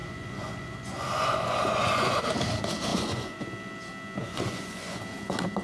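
Cloth-gloved hands handling a cardboard box: two soft rubbing swells, one about half a second in and one near the end, with a few light clicks and taps in between.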